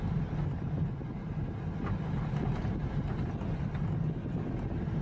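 A vehicle's engine running steadily at low speed while driving, a constant low hum under even road noise.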